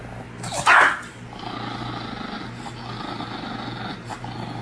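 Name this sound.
dog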